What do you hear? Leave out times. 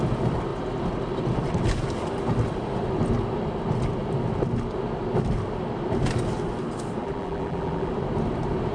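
Steady road noise of a car driving at speed, tyres and engine heard from inside the cabin.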